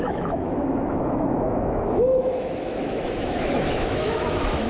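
Stream water splashing and rushing around a camera held at the water's surface while wading through a river cave; from about two seconds in the water turns to a louder, hissing rush.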